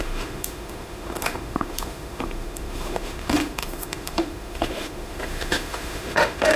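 Plastic packaging tray handled as a phone is pried out of it: scattered clicks and crackles of plastic. One sharp click comes about three seconds in, and a louder cluster of crackles with a low thump comes near the end.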